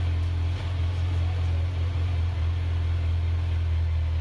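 Kawasaki Z900's inline-four engine idling steadily, freshly started.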